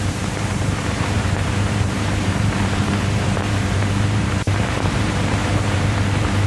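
Steady low hum and hiss of a worn 1936 film soundtrack, with faint clicks and pops scattered at irregular intervals.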